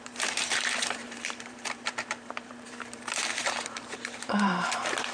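Irregular bursts of key taps as a sum is punched in to check it, over a faint steady hum.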